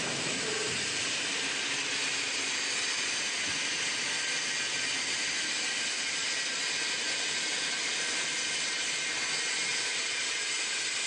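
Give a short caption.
Drawer-slide guide roll forming machine running with its hydraulic power unit: a steady mechanical whirr with several steady high tones.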